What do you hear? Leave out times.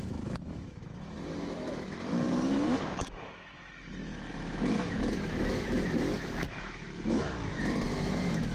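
Yamaha YZ dirt bike engine revving up and down over and over as the bike is ridden, with clatter from the bike over rough ground.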